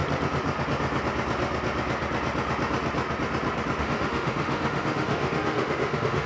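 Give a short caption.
A 2007 Honda Shadow Spirit's V-twin engine starts and settles into a steady idle with an even, rapid pulse.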